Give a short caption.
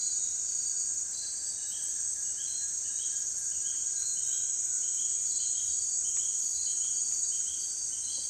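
Night insect chorus of crickets and katydids.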